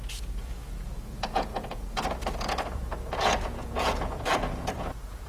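Hand ratchet with a 10 mm socket clicking in short, irregular bursts as it turns the headlight-housing bolt that holds the HID ground wire.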